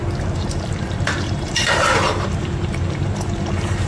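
Metal spoon stirring and scooping thick chicken curry in a metal pot, with a short scrape about a second in and a louder scrape of the spoon against the pot about two seconds in.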